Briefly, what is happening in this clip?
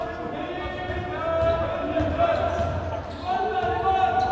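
A basketball bouncing on a hardwood gym floor during a game, with several voices shouting and calling over it.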